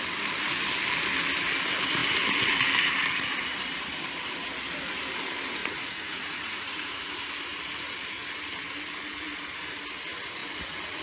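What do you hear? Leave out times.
Battery-powered DX Train toy trains running on plastic track.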